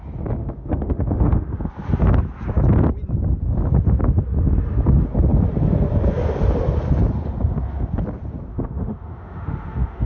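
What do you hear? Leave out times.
Semi-truck air horns blowing in several separate blasts over the steady noise of highway traffic, with wind on the microphone.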